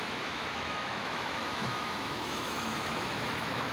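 Steady street traffic noise from passing cars.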